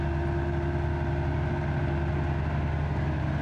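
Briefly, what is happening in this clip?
Caterpillar excavator's diesel engine running steadily while it digs and swings loads into a dump truck.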